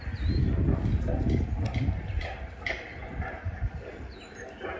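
Soft rustling of twigs and roots, with a few light knocks, as a bare-root tree is lifted and set down into a freshly dug hole in soil.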